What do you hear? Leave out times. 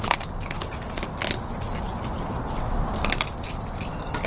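Several raccoons crunching and chewing scattered dry feed on wooden boards: a constant run of irregular crunches and sharp clicks, very noisy.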